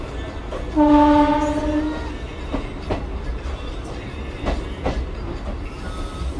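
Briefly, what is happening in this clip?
A freight train of open hopper wagons rolling past on the adjacent track: a steady low rumble with wheels clacking over the rail joints now and then.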